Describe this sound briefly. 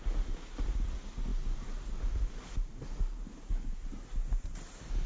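Wind buffeting the camera microphone in a loud, uneven low rumble, over a steady hiss of footsteps in snow and a towed plastic sled sliding across the snow.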